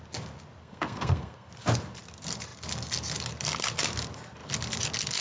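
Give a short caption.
Foil card-pack wrappers crinkling as packs are handled and one is torn open, with a few short light knocks of packs and box cardboard.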